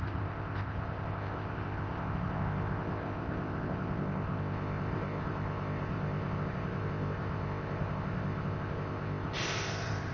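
Heavy vehicle's engine running steadily close by, growing a little louder about two seconds in, with a short hiss of air from its air brakes near the end.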